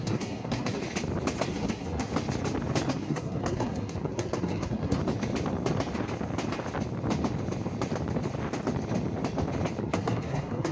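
Steady rumble and rattle of a moving vehicle, heard from on board, with many irregular clicks and knocks.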